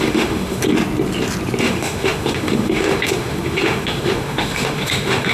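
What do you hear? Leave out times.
Close-miked chewing of a mouthful of crunchy hard-shell taco: a quiet, steady run of small crunches and mouth clicks.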